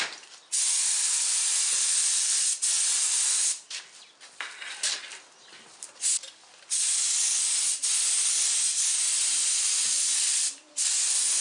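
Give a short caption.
Compressed-air spray gun with a siphon-feed cup hissing as it sprays paint in long passes. The hiss stops briefly each time the trigger is let go.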